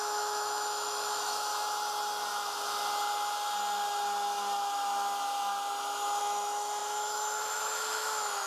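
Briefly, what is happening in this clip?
Electric plunge router switched on, its motor spinning up quickly to a steady high whine and running while the bit cuts a quarter-inch rabbet along the edge of a board.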